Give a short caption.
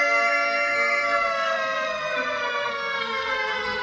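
Air-raid siren played from a smartphone's speaker held up to a microphone: one long wail that holds a steady pitch.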